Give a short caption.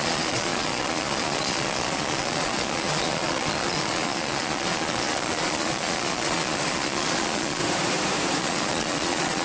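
Glass bottle frosting production line running: a steady, loud rushing machine noise with no breaks.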